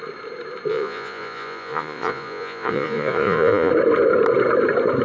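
Underwater noise heard through a dive camera's housing: a diver's regulator exhaling a gurgling rush of bubbles that swells up about halfway through, with a few sharp clicks.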